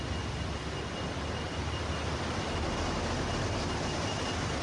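Car driving through floodwater on a tunnel road: a steady rushing of tyres through water and road noise, growing a little louder about three seconds in, with a faint steady high whine.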